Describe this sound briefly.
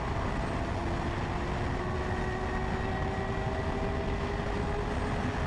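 Wind noise on the rider's microphone while riding a 2024 Yamaha R1 at a steady pace, the bike's inline-four engine running underneath with its pitch drifting slowly up and down.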